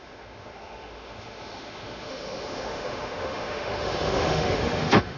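A box delivery truck driving past, its noise swelling and then fading as it goes by. Two sharp knocks near the end are the loudest sounds.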